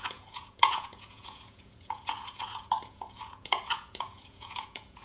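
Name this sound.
spoon stirring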